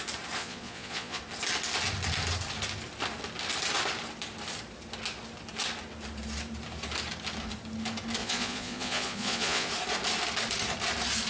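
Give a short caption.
Scissors snipping through waxed paper in many quick, irregular cuts, with the stiff paper crinkling as it is turned in the hand.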